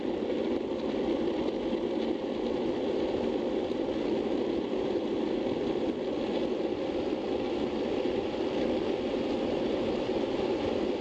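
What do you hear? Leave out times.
Steady rushing noise of a classic luge board rolling downhill at speed: the wheels running on asphalt, with wind over the helmet-mounted camera.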